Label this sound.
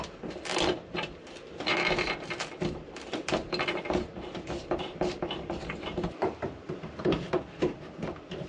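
power drill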